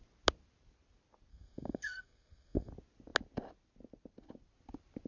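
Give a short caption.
Cat moving about on a desk and papers: scattered taps and knocks with paper rustling.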